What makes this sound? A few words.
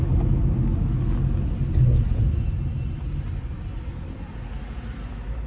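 vehicle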